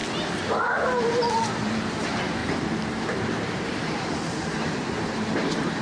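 A child's voice: one short high-pitched call about a second in, falling in pitch at its end, then only steady background noise.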